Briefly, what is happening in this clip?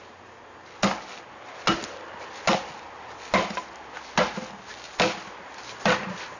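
Axe chopping wood.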